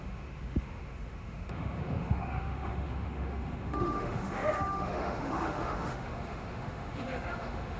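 A steady low rumble with people talking indistinctly, the voices clearer from about halfway through.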